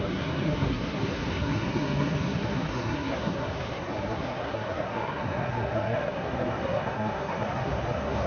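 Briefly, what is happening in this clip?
Class 156 diesel multiple unit pulling into the platform and slowing to a stand, its underfloor diesel engines running steadily.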